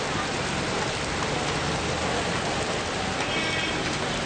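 Steady hiss of rain falling on a flooded street, with water splashing. A motor scooter's engine runs low under it in the first two seconds, and a brief high-pitched sound comes about three and a half seconds in.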